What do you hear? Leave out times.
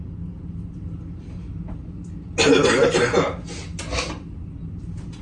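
A man coughing.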